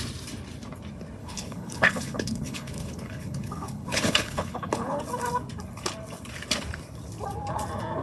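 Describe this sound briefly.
Domestic hens clucking in short bursts of calls at intervals, with a few sharp clicks in between.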